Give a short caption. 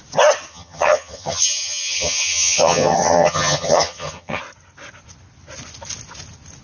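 A dog sniffing and snuffling right at the microphone.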